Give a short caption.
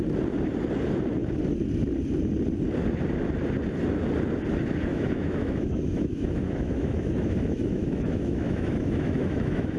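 Racing kart's 9 hp engine running at speed through a lap, its note rising and falling several times as the kart accelerates down the straights and slows for the corners.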